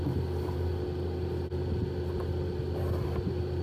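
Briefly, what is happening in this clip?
A steady low hum with a constant tone runs throughout, with faint irregular scratches and ticks of a needle and embroidery thread being drawn through fabric stretched in a wooden hoop.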